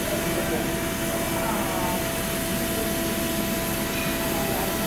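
LMS Stanier Class 8F 2-8-0 steam locomotive standing at rest, giving off a steady hiss and roar of escaping steam, with a few faint steady tones running through it.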